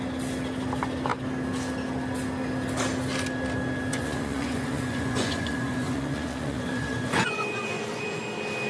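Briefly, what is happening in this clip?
Metalworking machinery running in a machine shop: a steady hum with scattered clicks and metallic knocks.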